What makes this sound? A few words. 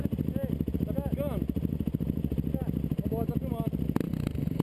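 dirt bike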